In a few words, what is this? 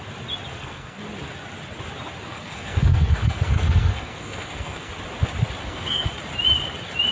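wind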